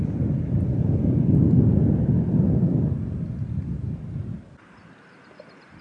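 Wind buffeting the microphone outdoors: an uneven low rumble that swells and then cuts off suddenly about four and a half seconds in.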